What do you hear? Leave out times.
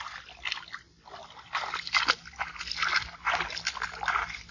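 Irregular rustling, crackling and small splashes among water plants in a shallow weedy pond as a small fish is lifted out on a hook line.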